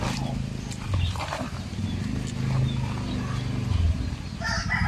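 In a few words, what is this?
rooster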